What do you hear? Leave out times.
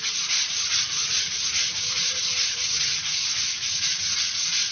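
Dried wall putty being sanded by hand with 180-grit sandpaper on a block.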